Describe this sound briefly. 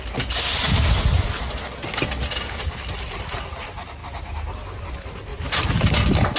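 Black panther and dogs facing off through a chain-link fence.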